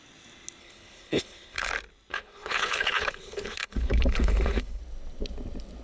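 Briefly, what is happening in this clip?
Underwater sound picked up by an action camera in its housing on a speargun.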